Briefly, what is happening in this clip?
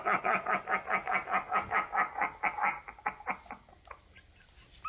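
A man laughing hard.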